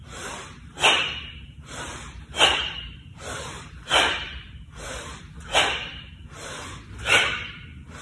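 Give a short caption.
Forceful rhythmic breathing through a set of one-arm kettlebell swings.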